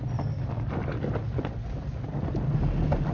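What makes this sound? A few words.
water sloshing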